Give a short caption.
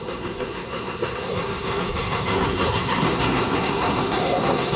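A 760 mm narrow-gauge steam locomotive approaching with its train, its working sound growing steadily louder.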